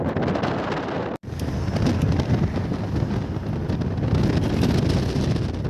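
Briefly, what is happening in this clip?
Wind buffeting the microphone over the steady rumble of a car driving along a road.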